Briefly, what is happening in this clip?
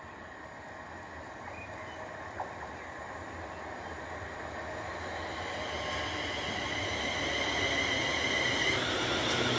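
A Scotrail four-carriage electric multiple unit runs into the station.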